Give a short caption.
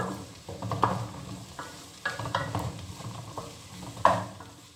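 Carrot and red pepper strips stir-fried in oil in an aluminium pot: a wooden spoon scrapes and knocks against the pot in short, irregular strokes over a faint sizzle.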